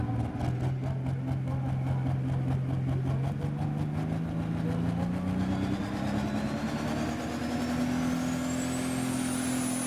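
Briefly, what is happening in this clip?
Pro farm class pulling tractor's turbocharged diesel engine under full load pulling a weight-transfer sled.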